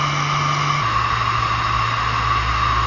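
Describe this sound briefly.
3D printer part-cooling blower fans (4010, 4020 and 5020 radial fans) running at full power, one after another: a steady rush of air with a hum and a whine.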